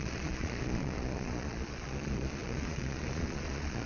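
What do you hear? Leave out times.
Lake Erie waves breaking and washing onto a sandy beach, in a steady wash, with wind buffeting the microphone in an uneven low rumble.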